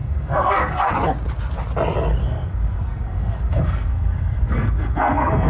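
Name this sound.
dog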